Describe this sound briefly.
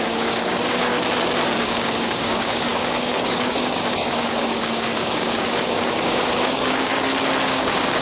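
Motorcycle engine heard from on board at track speed under a heavy rush of wind.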